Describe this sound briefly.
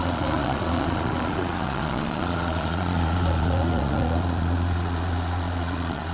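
Small diesel engine of a tracked rice-hauling tractor running under load as the crawler climbs a bank, with a few metallic clanks.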